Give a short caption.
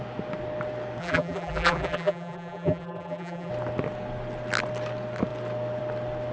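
Vacuum cleaner running with a steady motor hum as its wand sweeps the carpet, sucking up crunchy debris that crackles and clicks through the hose at irregular moments.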